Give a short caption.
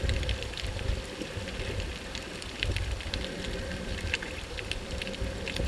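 Underwater ambience picked up by a camera below the surface: a steady low rumble of moving water with many scattered faint clicks and crackles.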